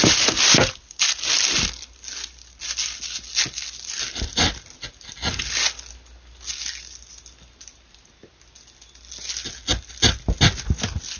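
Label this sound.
carving tool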